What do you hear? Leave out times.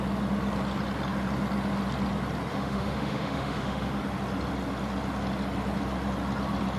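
Steady low mechanical hum, such as running machinery or an idling engine, unchanging throughout.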